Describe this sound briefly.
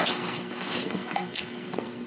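Close-miked chewing of a mouthful of Jollibee Amazing Aloha burger.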